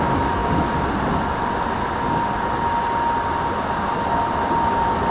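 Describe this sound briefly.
Kobe Municipal Subway 1000 series train with Hitachi GTO-VVVF drive, heard running from inside the car: a steady rumble with a whine that slowly drops in pitch.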